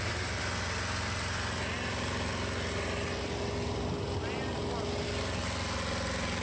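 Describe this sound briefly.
Rigmaster APU's small diesel engine running steadily at close range, after a burned-out fuse in its fan circuit was replaced.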